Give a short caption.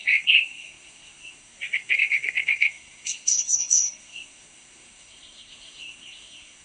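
Songbirds calling and singing in short bursts of quick chirps and rapid trills.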